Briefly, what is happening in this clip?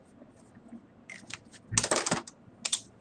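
Pen writing on paper: a few short scratching strokes.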